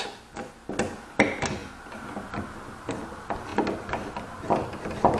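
Irregular small clicks and scrapes as a light switch is worked back into a metal electrical box, a screwdriver turning at its mounting screw.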